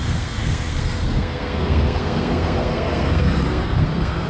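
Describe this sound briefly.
A steady low rumble of motor noise, like road traffic, with no distinct events.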